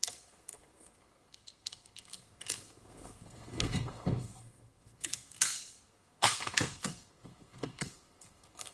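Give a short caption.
Scattered small plastic clicks and ticks of hands unplugging electrical connectors and moving wiring in a steering wheel hub.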